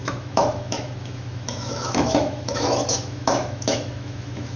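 Steel spoon scraping and knocking against a metal kadai while mixing and mashing spiced potatoes, with a few sharp clinks near the start and again near the end.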